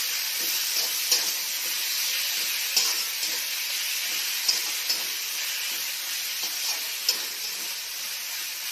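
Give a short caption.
Pieces of raw mutton liver sizzling as they fry in hot oil and masala in an aluminium kadai.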